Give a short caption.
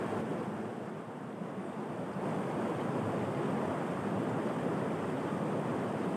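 Shallow river rapids rushing over rocks and boulders, a steady rush of water.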